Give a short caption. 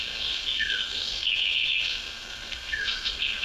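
Several birds calling and singing together in forest.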